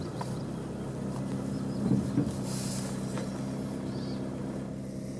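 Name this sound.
car engine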